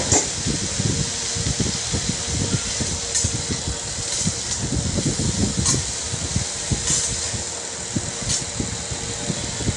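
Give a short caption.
Onions and tomatoes frying in a kadhai on a gas stove.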